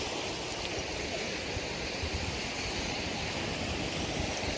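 Small ocean waves washing in at the shoreline, a steady hiss of surf.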